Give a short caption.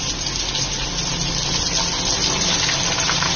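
Flour-coated chicken pieces frying in hot oil in a pan: a steady sizzle with fine crackling, getting louder as more pieces are dropped in.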